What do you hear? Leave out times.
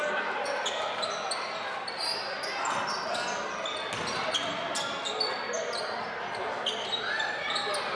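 Live basketball game in a large gym: a basketball dribbled on the hardwood floor, with players and spectators shouting and talking all through.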